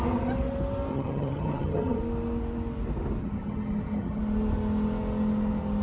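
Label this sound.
car engine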